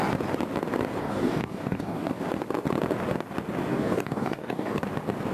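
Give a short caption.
Fireworks going off: a dense, rapid crackle of many small pops and bangs.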